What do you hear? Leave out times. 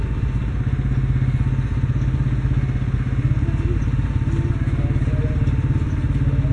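An engine runs steadily with a fast, even pulsing rumble.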